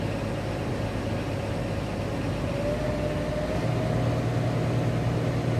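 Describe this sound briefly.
Scania P hooklift truck's diesel engine running with the hydraulics working the hook arm as it lifts.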